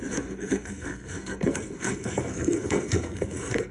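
Cardboard shipping box scraping and crinkling as a dog works at it with its mouth and shoves it across carpet, with a few sharp clicks about three seconds in.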